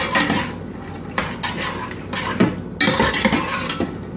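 A spoon stirring and scraping around inside a pot of black beans, with irregular clinks and scrapes against the pot, the loudest about three seconds in.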